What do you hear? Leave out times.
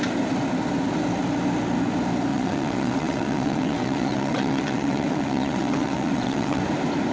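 JCB 3DX backhoe loader's diesel engine running steadily while the backhoe arm digs and swings, with a few light knocks.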